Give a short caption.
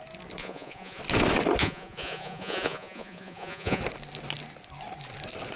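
Rustling handling noise from glossy character cards being picked up and shuffled close to the microphone.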